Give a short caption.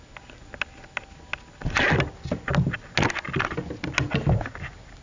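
A calico kitten scuffling right against the camera.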